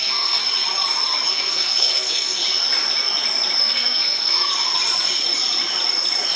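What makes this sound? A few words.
insect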